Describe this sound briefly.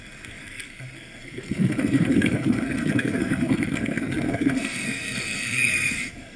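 Underwater recording through a camera housing.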